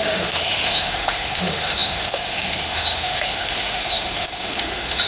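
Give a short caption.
Water splashing and trickling into a basin as a small model Pelton wheel turns, with a steady hum beneath.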